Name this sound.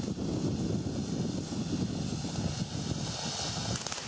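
firework fountain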